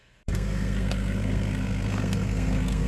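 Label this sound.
engine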